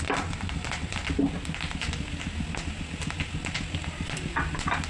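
Cumin seeds crackling and popping in hot ghee as a tadka (tempering) begins, the fat hot enough for the seeds to splutter. Irregular sharp pops, the loudest about a third of a second in.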